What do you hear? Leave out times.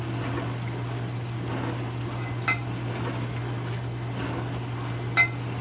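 Maytag dishwasher running: a steady motor hum under the rush of water spray.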